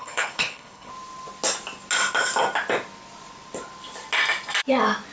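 Hollow halves of a painted matryoshka nesting doll being handled and fitted back together, giving a scattered series of small clicks and knocks, closest together near the end.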